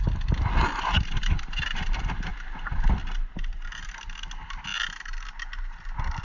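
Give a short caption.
Mountain bike rolling over a bumpy dirt trail, its parts clattering with sharp knocks as it bounces.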